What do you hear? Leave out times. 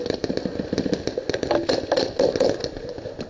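Paintball markers firing: scattered sharp pops.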